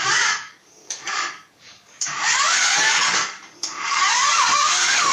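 Toy remote-control monster truck's small electric motor and gears whirring in four bursts, a short one, a very brief one, then two longer ones of over a second each, with a whine that wavers up and down. The car is stuck on the sofa cushions, so its wheels spin in place.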